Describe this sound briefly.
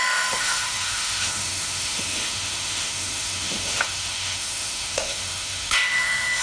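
Pork sizzling as it is stir-fried in a non-stick wok, with a spatula scraping and knocking against the pan now and then. A few of the knocks ring briefly. The sizzle slowly grows quieter over the half-minute.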